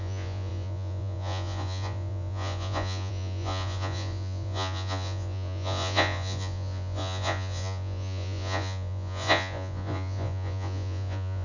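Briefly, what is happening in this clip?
Kitchen knife chopping a red onion on a wooden cutting board.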